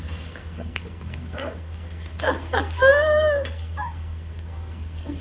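Young puppy whining: a few short high squeaks, then one longer whine, rising and falling in pitch, about halfway through.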